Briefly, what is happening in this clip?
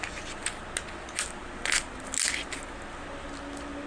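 King crab leg shells being cracked and cut apart: a handful of sharp snaps and crackles.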